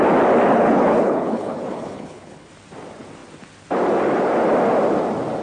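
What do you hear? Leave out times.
Two explosions in a battle scene.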